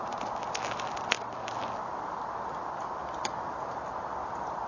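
Spruce resin burning in a tin, crackling with a quick run of sharp snaps over the first two seconds, over a steady hiss; after that only the hiss remains, with a single click.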